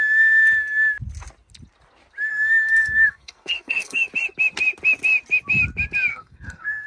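Donkey braying: long, high, whistle-like drawn-in notes, then a fast run of rhythmic hee-haw pulses, about six a second, with some low rasp, and another long high note near the end.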